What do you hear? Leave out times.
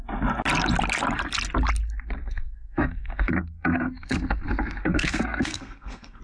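Water splashing and sloshing close against a waterproof action camera's housing as it breaks the surface at the bank, with sharp knocks and scrapes from the housing being handled.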